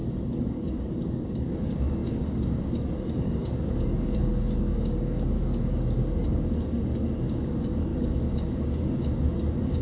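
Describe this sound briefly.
Car cabin noise while driving slowly: a steady low engine and road rumble.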